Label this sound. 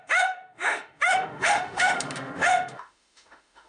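dog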